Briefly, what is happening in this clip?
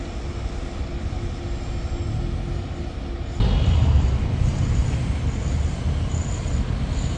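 Street traffic ambience.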